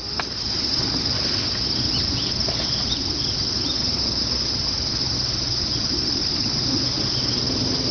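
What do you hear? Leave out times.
Outdoor insect chorus.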